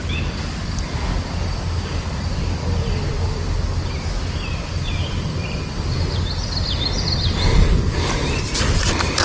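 Outdoor ambience: a steady low rumble of wind on the microphone, with faint short bird chirps through the middle and a few sharp handling clicks near the end.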